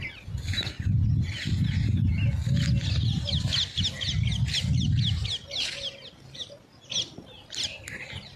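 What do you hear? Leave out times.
Wind buffeting the microphone in gusts, with birds calling over it.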